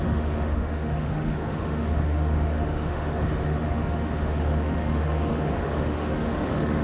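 Steady drone of running machinery: a low hum with a few steady higher tones over a constant rush of noise.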